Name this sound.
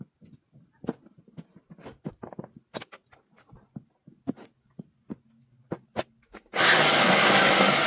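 power tool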